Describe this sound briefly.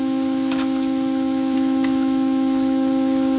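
A pipe organ's 8-foot Gedeckt stop sounding one held note, middle C, over the breathy hiss of wind in the chamber. The pipe is diagnosed as sounding about a half step sharp.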